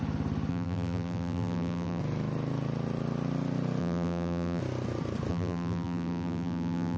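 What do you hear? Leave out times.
Cast-iron Briggs & Stratton engine running loudly.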